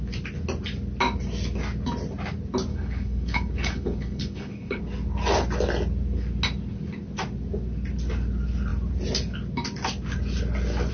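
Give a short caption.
Spoons clinking and scraping against glass bowls of cereal and milk as people eat, in many short scattered clicks.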